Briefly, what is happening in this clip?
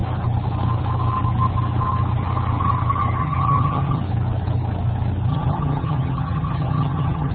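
A steady low hum picked up by an open microphone while nobody speaks.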